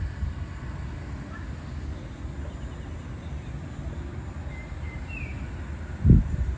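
Wind buffeting the microphone with a steady low rumble, and a strong gust thumping against it about a second before the end. A few faint bird chirps sound in the background.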